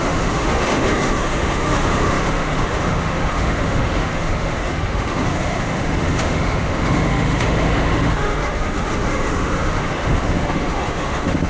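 Rajdoot 175's single-cylinder two-stroke engine running steadily while the motorcycle is ridden, mixed with rushing wind on the microphone.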